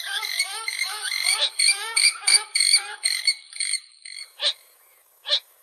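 Purple gallinule calls: a fast, overlapping run of pitched calls that thins out about four seconds in into single sharp calls just under a second apart.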